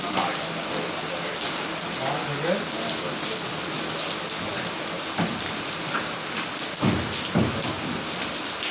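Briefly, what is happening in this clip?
Steady rain falling.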